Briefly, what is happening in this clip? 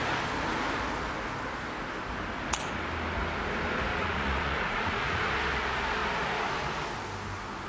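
Street traffic: cars passing on a town road, a steady rush of engine and tyre noise with a low rumble underneath.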